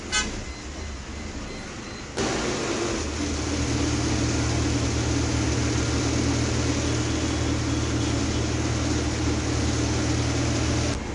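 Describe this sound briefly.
Coach bus engine and road noise heard from inside the cabin while driving on a highway, a steady low drone with vehicle horns sounding.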